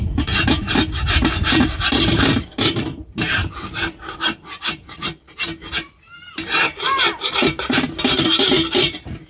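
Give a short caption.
Small twig fire crackling under an iron saj griddle in dense, irregular clicks, with rasping and scraping as flatbread is handled and turned on the hot iron with a metal tool.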